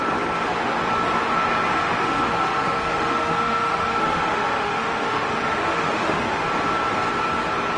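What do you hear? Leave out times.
Running noise inside a JR East 205 series 600 subseries electric train car: a steady wheel-and-rail rumble with a steady whine above it.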